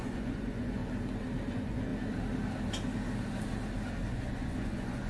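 Steady low background hum of room tone, with one faint tick about two and a half seconds in.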